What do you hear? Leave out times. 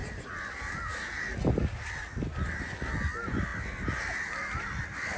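Birds calling over and over in the background, a busy stream of short wavering calls, with a few low thumps and bumps.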